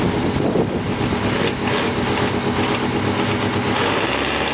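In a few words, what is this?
diesel engine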